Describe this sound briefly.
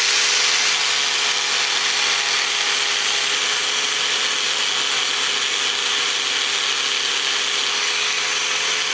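Angle grinder with a polishing wheel running steadily against an aluminium knife blade, buffing it: a steady motor whine under the hiss of the wheel rubbing the metal.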